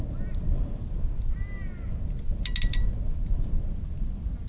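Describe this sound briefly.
Short runs of rapid metallic ratchet clicks from a hand tool being worked on an air-conditioning hose fitting, coming in several separate bursts.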